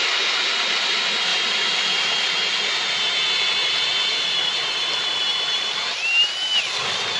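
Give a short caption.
Power ice auger drilling through lake ice: a steady motor whine over grinding noise as the bit cuts.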